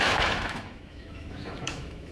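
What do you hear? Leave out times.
Scattered knocks and clicks with camera-handling noise.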